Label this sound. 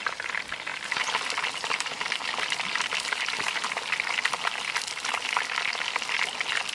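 frying fish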